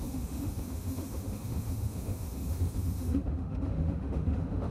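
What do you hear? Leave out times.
Narrow-gauge Bagnall 2-4-0T steam locomotive running with a steady rumble.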